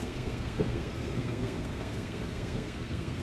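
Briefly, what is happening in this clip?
Heavy rain falling steadily, with a low continuous rumble of thunder underneath.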